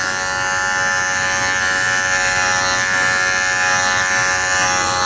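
Electric dog-grooming clipper with a number one blade, running with a steady buzz as it clips a puppy's coat in short strokes with the grain.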